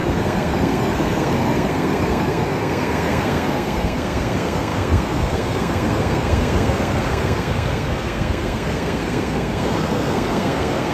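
Sea waves breaking and washing up on a sandy beach: a steady rushing surf.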